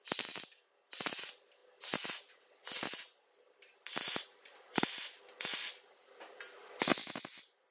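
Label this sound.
angle grinder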